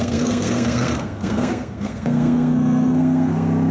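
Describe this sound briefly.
Drag-racing car engines running loud.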